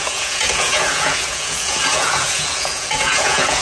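Meat, tomatoes and whole spices sizzling in oil in a pot while a spoon stirs them, with a steady frying hiss and a few clicks of the spoon against the pot.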